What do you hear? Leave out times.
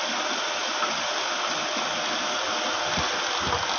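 Steady, loud running noise of workshop machinery, with a couple of faint knocks.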